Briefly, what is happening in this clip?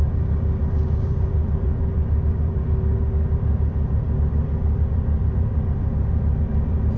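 Articulated truck's diesel engine running under way with a steady low rumble. Its note slowly rises.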